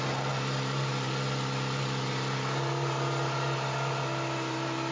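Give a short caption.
2009 Kawasaki Ninja ZX-6R's inline-four engine, just started.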